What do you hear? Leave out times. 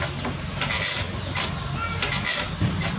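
Electric potter's wheel running with a low steady hum.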